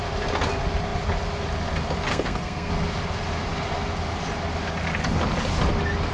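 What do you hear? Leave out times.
Takeuchi TB260 mini excavator's diesel engine running steadily while the machine works its boom and bucket, with scattered sharp knocks and scrapes of the steel bucket in gravel and dirt.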